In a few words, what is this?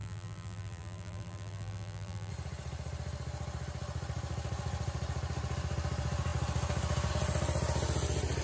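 miniature train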